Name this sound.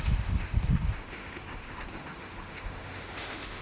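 leaves rustling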